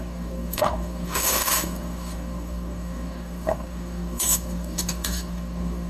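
Cooked fusilli pasta dropping into a clear plastic tub, with a sharp knock, a brief rustle, then a few lighter clicks against the plastic, over a steady low hum that starts under half a second in.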